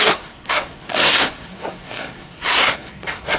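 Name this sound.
canvas tearing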